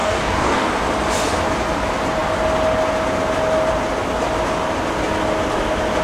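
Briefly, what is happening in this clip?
Jet airliner engines running.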